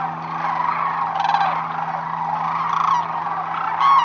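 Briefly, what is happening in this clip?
A large flock of sandhill cranes calling continuously, a dense chorus of overlapping calls.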